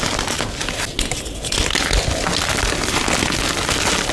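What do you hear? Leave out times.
Blocks of green-dyed reformed gym chalk being crumbled and crushed by hand: a continuous gritty crunching and crackling, broken by frequent sharp snaps at irregular moments as pieces break apart.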